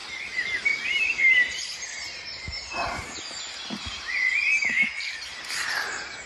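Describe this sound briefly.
Woodland birds singing in the dawn chorus: several birds' chirps and trills overlapping, quite faint.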